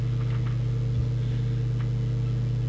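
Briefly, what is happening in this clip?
Steady electrical mains hum, a low buzz that does not change, with a few faint clicks.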